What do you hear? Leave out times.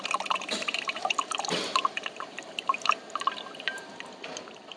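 Coffee machine brewing.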